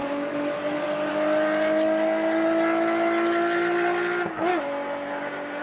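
Porsche 911 SC rally car's air-cooled flat-six pulling hard, its note rising slowly as it accelerates away. About four and a half seconds in there is a quick gearshift, after which the engine runs on at a steady, lower pitch.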